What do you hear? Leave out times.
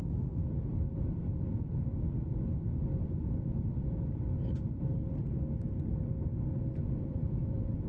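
Boeing 737 MAX 8's CFM LEAP-1B turbofan engines at takeoff power, heard inside the cabin beside the wing.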